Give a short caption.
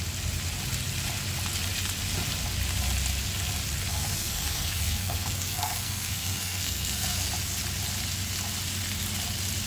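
Boiled black chickpeas (kala chana) with onion and tomato sizzling steadily in hot oil in a frying pan while a spatula stirs spices through them.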